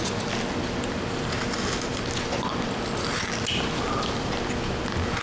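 Carving knife slicing into a small block of wood in hand whittling: a few short, crisp snicks of the blade cutting out chips, spaced irregularly.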